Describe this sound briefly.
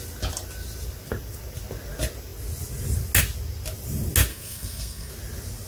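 Sharp clicks and taps of thick cardstock and a bone folder (plioir) being handled on a table while creasing and flattening folds.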